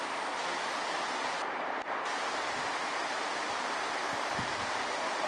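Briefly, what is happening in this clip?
Steady rushing noise, even and unbroken, like running water or wind, with no distinct events standing out.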